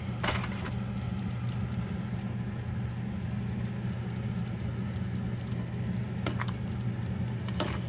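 Steady low mechanical hum, like a motor or fan running, with a few short sharp clicks or knocks scattered through it.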